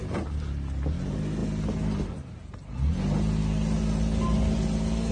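Toyota Land Cruiser Prado's engine revving under load as it climbs a cross-axle section of dirt trail. The revs rise, drop away briefly about two seconds in, then climb again and hold steady.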